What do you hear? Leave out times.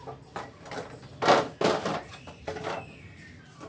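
Hollow plastic knocks and clatters as a plastic bottle crate is set down on a concrete floor and a hard plastic saddle box is handled against it. There are several separate knocks.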